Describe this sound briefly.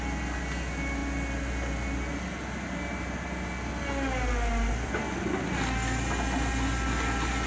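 Crawler excavator working: its diesel engine runs steadily while the hydraulic whine sags and recovers in pitch a few times under load, with scattered knocks and scraping as the bucket digs through wet mud and rubble.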